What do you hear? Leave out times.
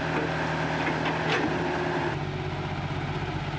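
Diesel engines of a Caterpillar tracked excavator and a six-wheel dump truck running steadily, their pitch rising and falling as the excavator digs and loads soil and the truck moves off, with a few light knocks.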